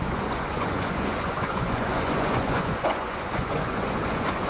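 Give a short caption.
Floodwater churning and splashing as a bicycle is ridden through deep water, with wind buffeting the microphone.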